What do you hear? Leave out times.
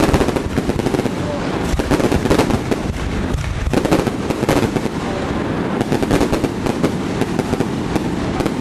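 Fireworks display.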